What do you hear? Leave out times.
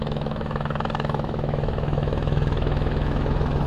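Police helicopter flying low and approaching.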